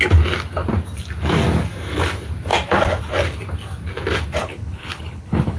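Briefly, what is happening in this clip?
A person chewing mouthfuls of crisp lettuce salad, with irregular crunches throughout.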